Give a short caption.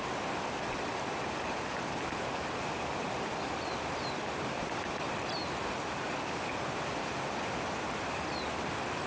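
Outdoor ambience: a steady, even hiss with a few faint, short high bird chirps scattered through it, and two sharp clicks late on.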